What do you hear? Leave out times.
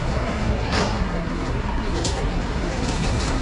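Steady roar of a commercial kitchen's exhaust hoods and line, with a few short sharp clatters of utensils or pans.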